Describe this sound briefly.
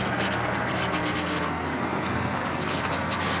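Heavy truck's diesel engine running steadily close by, a low hum under a constant rushing noise.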